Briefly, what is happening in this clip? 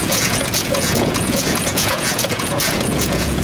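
A fast, irregular clatter of sharp clicks and knocks.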